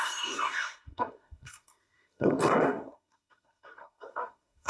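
Cordless electric screwdriver's small motor whining steadily as it drives a screw, then winding down and stopping about half a second in. A brief rough noise follows, then light clicks and scrapes of a hand screwdriver turning a screw near the end.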